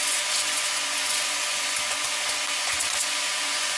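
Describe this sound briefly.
Paintbrush working on a canvas.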